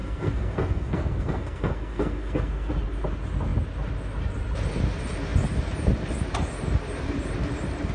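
Heritage passenger carriages rolling past close by: a steady rumble of steel wheels on rail, broken by irregular clickety-clack as the wheels cross the rail joints.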